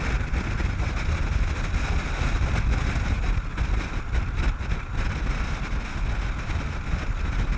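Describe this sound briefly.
Wind buffeting the camera microphone over a steady low rumble, typical of riding on an open moving vehicle.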